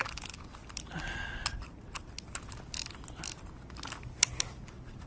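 Ratchet wrench clicking in short, uneven runs as the nuts on a curtain-sider tarp's roller brackets are broken loose, with scattered metal clicks from the bracket and a brief squeak about a second in.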